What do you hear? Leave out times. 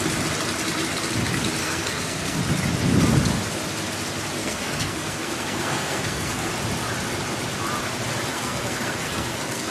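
Steady splashing rush of running or poured liquid.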